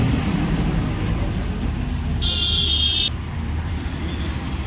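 Road traffic running past with a steady low rumble. About two and a half seconds in, a short high-pitched tone sounds for under a second and cuts off suddenly.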